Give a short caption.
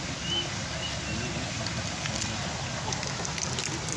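Steady outdoor background rumble.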